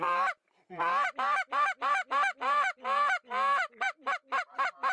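DUX goose call blown by a hunter, imitating Canada goose honks. One honk, a short pause, then a run of long breaking honks that speeds up into quick, short clucks near the end.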